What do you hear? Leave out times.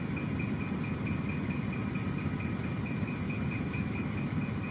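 Two GE U20C diesel-electric locomotives working hard to start a loaded freight train on wet rail, their engines running under load while the wheels struggle for grip.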